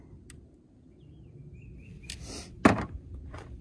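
Handling of a small plastic expansion clip and screw: light clicks, with one sharp, loud click about three seconds in.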